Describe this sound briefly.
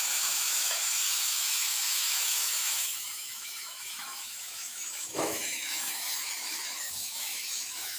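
Bitter gourd and potato slices sizzling in hot oil in a metal kadai.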